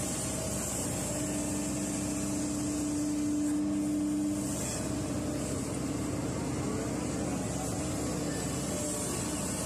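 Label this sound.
excavator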